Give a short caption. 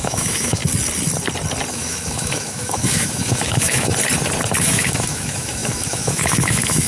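Specialized Turbo Levo e-mountain bike rolling fast down a dirt singletrack. Its tyres rumble over the ground, and the frame, chain and suspension rattle with many quick knocks over bumps and roots.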